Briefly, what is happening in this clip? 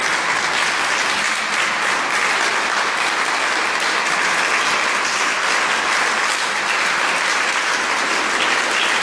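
Concert audience applauding.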